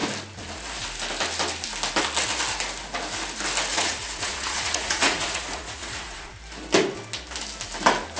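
Plastic wrapping crinkling and rustling as a knife cuts open a wrapped cardboard box, in irregular scraping strokes.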